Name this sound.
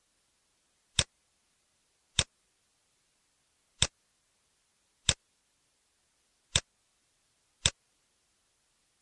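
computer mouse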